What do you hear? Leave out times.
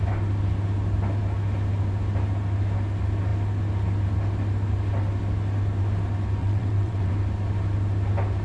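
Steady low electrical or mechanical hum that never changes, with a few faint clicks scattered through it.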